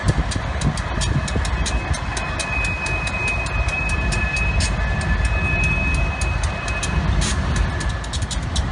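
Diesel locomotives rumbling in a rail yard, with quick regular clicking over the rumble and a thin, steady high whine from about two and a half to seven and a half seconds in.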